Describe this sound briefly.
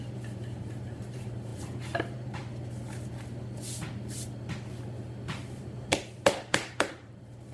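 Scattered knocks and taps of pizza-making on a marble counter, from a wooden rolling pin, pizza dough, a metal pizza peel and a sauce ladle being handled, over a steady low hum.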